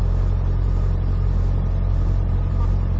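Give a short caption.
Cessna 172's piston engine and propeller heard from inside the cockpit: first at reduced power, its pitch slowly falling.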